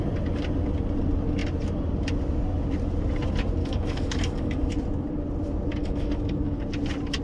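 Steady road and engine rumble of a car driving, heard from inside the cabin, with scattered light clicks.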